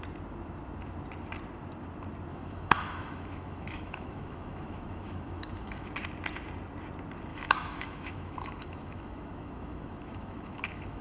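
Sharp metallic clicks from a pocket watch's hinged case cover being snapped open and shut: two loud snaps about three seconds in and near eight seconds, with lighter clicks and small rattles from the watch and chain being handled in between.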